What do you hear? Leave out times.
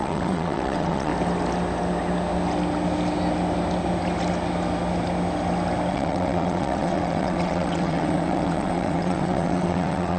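Outboard motors on Lund race boats running at speed across open water.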